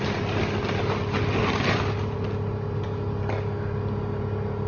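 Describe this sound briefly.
Eating by hand.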